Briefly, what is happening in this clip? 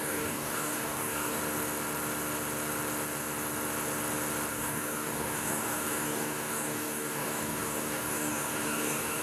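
Milling machine running with a small end mill cutting a slot along a threaded steel spindle: a steady motor and spindle hum with a high cutting whine. This is a light side pass taking about a thousandth off the groove wall to bring it to width.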